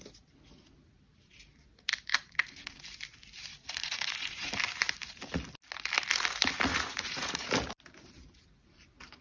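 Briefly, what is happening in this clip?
A crisp, dry material being crushed and crumbled, crackling and crunching in dense bursts with a few short pauses between them.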